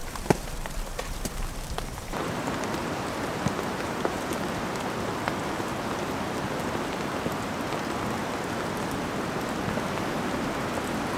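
Drops tapping one by one on a nylon tent fly, heard from inside the tent. About two seconds in, this gives way to a steady, even hiss of precipitation falling outdoors, with an occasional tap.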